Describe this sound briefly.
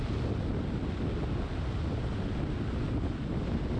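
Steady low rumble and hiss of a car driving on wet streets in the rain.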